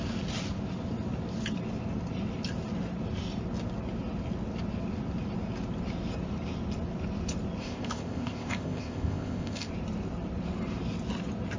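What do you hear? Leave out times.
A person chewing a mouthful of fried chicken sandwich with the mouth closed: soft crunching and scattered small wet clicks over a low steady hum.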